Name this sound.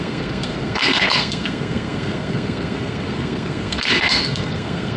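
spot welder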